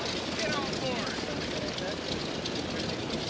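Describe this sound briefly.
Douglas C-47's Pratt & Whitney R-1830 radial piston engine idling on the ground with a steady propeller drone. Voices call out faintly over it a few times.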